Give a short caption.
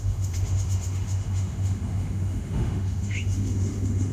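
Steady low rumble of wind buffeting the microphone.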